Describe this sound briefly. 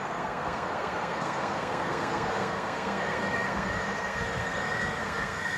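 South Western Railway Desiro electric multiple units running on the line.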